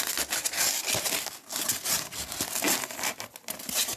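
Cardboard box and packing material rustling, crinkling and scraping in quick irregular bursts with small knocks as hands pull a boxed decoration out.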